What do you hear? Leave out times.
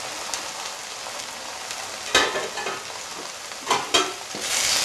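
Egg sizzling in hot oil in a nonstick wok, loudest just after it goes in.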